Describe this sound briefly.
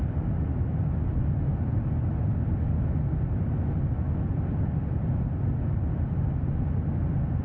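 Steady, deep drone of an airliner's jet engines: an even rushing noise, heaviest in the low rumble, with no change in pitch or level.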